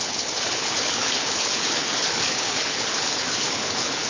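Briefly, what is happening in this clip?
Heavy rain falling hard and steady: a dense hiss with faint scattered ticks of drops.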